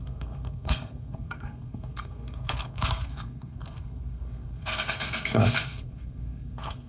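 A few sharp plastic clicks and small taps from a drone fishing release clip being fitted onto the underside of a DJI Mavic Air 2, the loudest click about two and a half seconds in.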